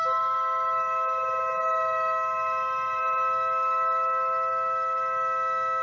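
Two metal organ flue pipes sounding together a third apart: one steady pipe tone, joined about a quarter second in by a lower one, both held. The pipe is being tuned against the other.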